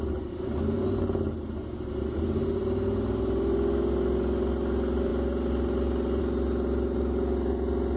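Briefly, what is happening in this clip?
Electric winch on a pickup truck, running under heavy load to drag a stuck vehicle out of mud, with the truck's engine running.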